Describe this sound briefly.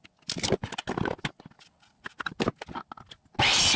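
Cut wooden boards being handled and knocked on a workbench, with scattered clicks and knocks.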